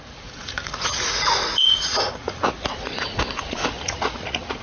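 Biting into and chewing crispy air-fried fried chicken close to the microphone: irregular crackling crunches of the breading with mouth sounds. A sharp click with a short high squeak about two seconds in.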